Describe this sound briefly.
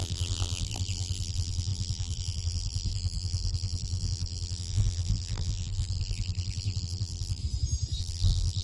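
Insects in a steady high-pitched chorus of trilling, over a low fluttering rumble of wind on the microphone.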